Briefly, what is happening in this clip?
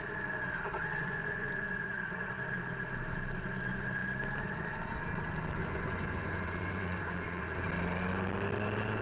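Motorcycle engine running at riding speed through a series of bends, with wind noise.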